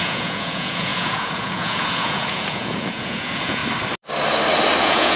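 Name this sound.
jet airliner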